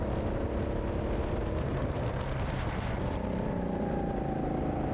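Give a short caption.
Go-kart engine heard from the driver's seat, running hard, its pitch climbing steadily along the straights and falling sharply several times as the kart slows for corners.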